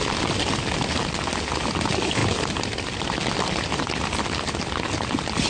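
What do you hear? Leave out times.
Rain pattering on the tent's fabric: a steady hiss of many small drop ticks, with a few louder knocks and rustles as gear is handled.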